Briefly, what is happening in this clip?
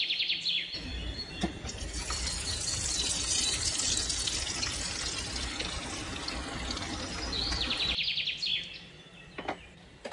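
Birds chirping and trilling in quick repeated notes, on and off throughout.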